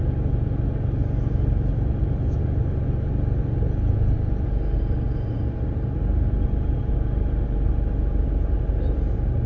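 Parked car's engine idling with the air conditioning running, a steady low rumble heard from inside the cabin, with a faint steady whine over it.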